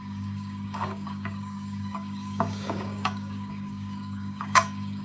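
Small plastic feeding spoon clicking and tapping against a plastic tank's opening as it is dipped and stirred in the water: a handful of scattered sharp clicks, the loudest near the end, over a steady low hum.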